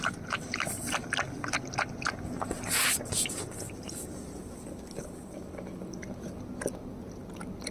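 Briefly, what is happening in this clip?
A cat chewing food from a bowl.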